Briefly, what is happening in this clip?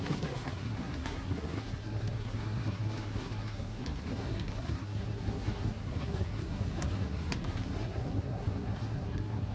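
Cabin noise of an Airbus A380 on final approach, a steady rush of air and engines.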